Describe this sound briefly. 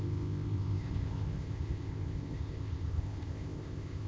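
Davit winch motor running steadily as the dinghy is lowered into the water, with a brief louder rush as it starts.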